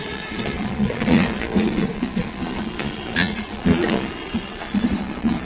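Bangladesh Railway intercity passenger coaches rolling slowly along the track, wheels knocking and clunking irregularly over the rails, with a sharp click about three seconds in.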